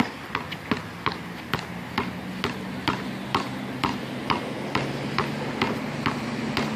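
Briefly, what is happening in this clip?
Basketball dribbled low and fast on an outdoor hard court.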